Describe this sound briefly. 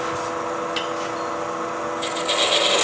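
Wood lathe running with a steady hum while a tool rubs against the spinning wood, making a loud rasping noise in two stretches.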